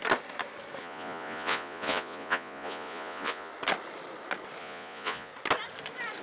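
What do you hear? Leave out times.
Skateboards on concrete flatground.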